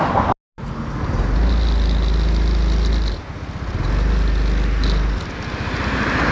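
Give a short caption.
Motorcycle on the move: engine running under rushing wind noise, with stretches of heavy low wind rumble on the microphone.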